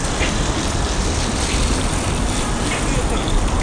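Steady outdoor city background noise: a low, even rumble like distant traffic, with faint far-off voices.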